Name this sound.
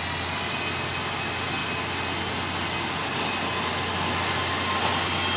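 motor grader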